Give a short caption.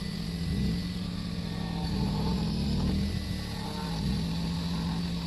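Makita variable-speed angle grinder fitted with a Manpa hole cutter attachment, running steadily while cutting scale shapes into a wooden log.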